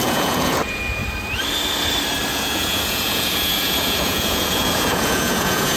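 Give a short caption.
Electric ducted fan of a 3D-printed RC Yak-15 jet model running as it taxis on asphalt, a thin whine that steps up and down in pitch with the throttle, over the rumble and rattle of its small wheels and landing gear rolling on the rough road. The sound changes abruptly several times.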